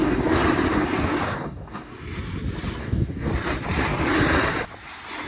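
Wind rushing over the microphone while riding downhill, with edges scraping over packed snow, swelling and fading with the turns.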